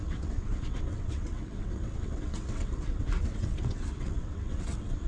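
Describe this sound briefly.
Newborn puppies suckling at their mother, faint scattered smacking clicks over a steady low rumble.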